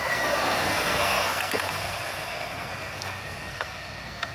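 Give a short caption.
Electric radio-controlled cars driving on asphalt.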